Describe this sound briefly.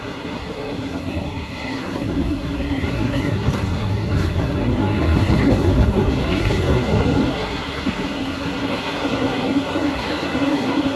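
Freight train of double-stack intermodal well cars, mostly empty, rolling past with a steady rumble and clatter of wheels over the rails. Steady squealing tones ride on top of it.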